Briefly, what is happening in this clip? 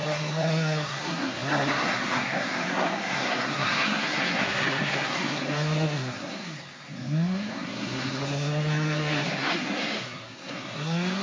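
Suzuki Samurai's small four-cylinder engine revving up and down repeatedly as the 4x4 drives and spins its wheels through mud, the revs dropping away briefly a few times.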